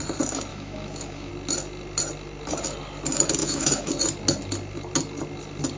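A spoon stirring a soy sauce marinade in a small ceramic bowl, clicking and scraping against the bowl's side in an irregular run of light clinks that come quicker from about halfway.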